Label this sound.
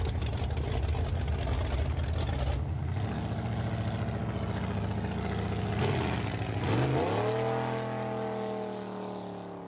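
boat engine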